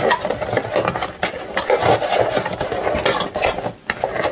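Cardboard packaging of a tablet box being handled: the white paperboard insert and paper envelope are tapped, slid and shuffled, giving a string of light knocks and clicks over soft rustling.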